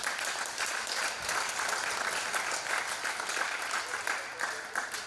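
Audience applauding: many hands clapping densely, dying away at the end.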